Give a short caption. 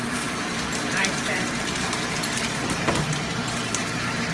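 Whirlpool cold tub's water pump running with a steady hum, its jets churning the iced water.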